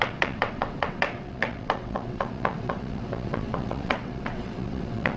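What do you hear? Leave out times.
Chef's knife cutting through mushrooms onto a cutting board.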